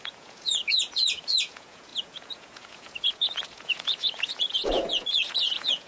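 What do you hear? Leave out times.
Young chicks peeping: a busy flock of short, high cheeps, one after another.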